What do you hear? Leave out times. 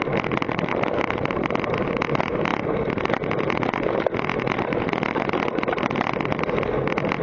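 Steady rush of riding wind on a Contour+2 action camera's microphone, mixed with a dense fine rattle and clatter as the mountain bike runs fast over a dry dirt trail.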